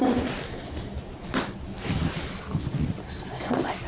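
A reflex hammer tapping the knee once in a knee-jerk reflex test: a single sharp tap about one and a half seconds in, with faint rustling of hands and clothing around it.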